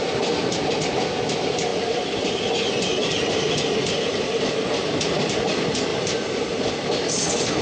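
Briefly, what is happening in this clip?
Two passenger trains crossing at speed on adjacent tracks, heard from the open doorway of a coach of one of them: a loud, steady rush of steel wheels on rails with rapid clickety-clack as the wheels cross rail joints.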